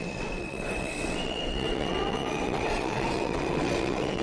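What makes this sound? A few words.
subway train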